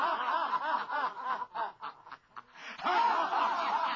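Laughter in two long bouts, one breaking off about two seconds in and the next starting about three seconds in, answering the promises just made to it.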